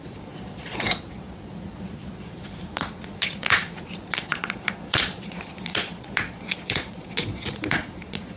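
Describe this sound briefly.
Old Svoboda factory bar soap being snapped and broken into pieces by hand: crisp, sharp cracks at irregular intervals, a few in quick succession.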